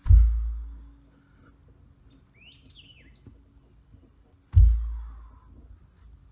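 A heavy rock dropped onto the forest floor twice, about four and a half seconds apart, each a deep thud. Birds chirp in between.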